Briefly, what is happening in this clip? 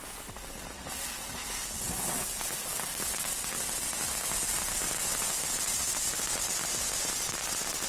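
Komet Feuerdrache hand fountain, a small class 1 spark fountain, burning.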